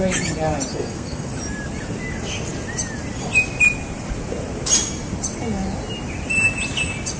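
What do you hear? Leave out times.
Wild birds chirping and calling in bushland.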